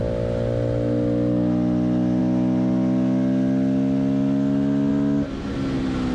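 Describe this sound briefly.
A vehicle's engine under steady load on a race-circuit lap. Its pitch climbs slowly through long pulls and drops suddenly a few times, as at gear changes or lifts, with one brief dip and recovery in between.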